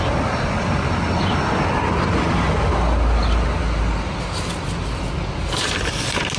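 Steady background hiss inside a car cabin, then a few sharp rustles and clicks near the end from a paper instruction sheet being handled.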